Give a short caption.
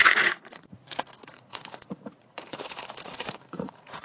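A plastic treat bag crinkling and rustling as it is handled and opened, with dry crunchy pet treats poured and rattling into a plastic storage box. Scattered sharp clicks and taps come throughout.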